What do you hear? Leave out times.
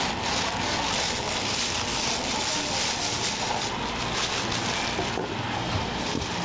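Plastic bag crinkling and rustling as gloved hands knead and squeeze minced dumpling filling out of it into a steel bowl and pull the plastic away, over a steady background hum.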